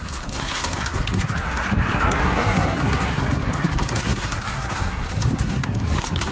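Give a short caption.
Wind rumbling on the microphone of a moving camera.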